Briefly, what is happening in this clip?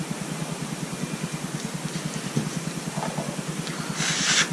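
A person blowing short, hard puffs of breath across wet acrylic paint to push it over a coaster in a Dutch pour.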